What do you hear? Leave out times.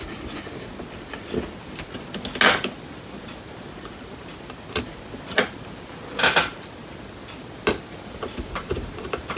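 Scattered small clicks and taps of plastic and circuit-board parts being handled and pressed together as a Sharp PC-1251 pocket computer is reassembled.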